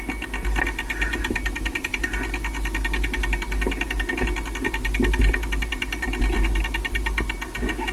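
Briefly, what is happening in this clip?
Bicycle riding along a dirt trail.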